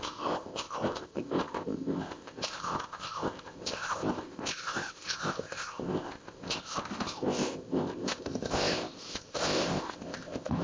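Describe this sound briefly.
Someone biting and chewing chunks of white ice: a dense, continuous run of crisp crunches and crackles, close on a clip-on microphone.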